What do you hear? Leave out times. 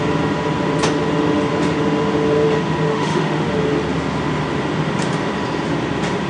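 NAW trolleybus's electric traction motor whining as the bus drives on.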